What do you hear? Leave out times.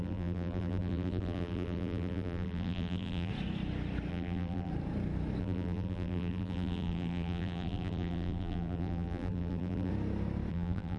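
Racing go-kart engine heard on board.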